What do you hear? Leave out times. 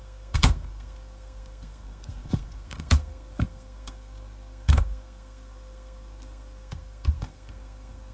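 Computer keyboard keys and mouse buttons clicking in scattered groups, some clacks carrying a low desk knock, as a value is typed in and the view adjusted. A steady low hum runs underneath.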